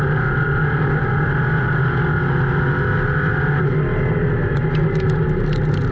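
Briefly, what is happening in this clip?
Ford Crown Victoria race car's V8 engine running hard, heard from inside the cockpit.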